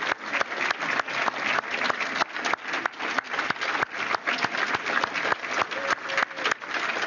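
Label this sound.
applause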